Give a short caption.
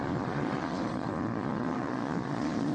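Several off-road racing motorcycles racing on sand, their engines revving and droning, the note rising and falling as the bikes accelerate through the turns and pass.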